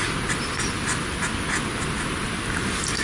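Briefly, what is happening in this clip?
Black pastel pencil scratching over pastel paper in quick, short strokes, faint.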